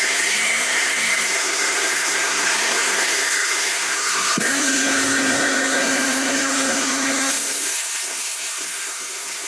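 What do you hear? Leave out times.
Horizontal band sawmill running steadily as its blade cuts through a large red incense wood log: a continuous machine whine over a high hiss. The sound shifts abruptly several times, a few of the shifts marked by a sharp click.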